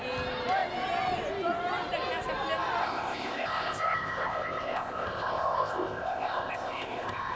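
Arena crowd: many overlapping spectators' voices chattering and calling out over a steady hum of murmur.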